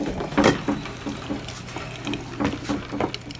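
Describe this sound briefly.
Meat grinder working raw chicken breast: wet squishing of the meat being pushed into the feed tray and forced through the grinder, over a faint steady hum, with a few sharp knocks.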